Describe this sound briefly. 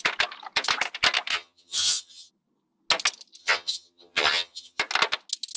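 A quick run of light clicks and taps as small green lily pads are dropped one by one onto the water in a tank.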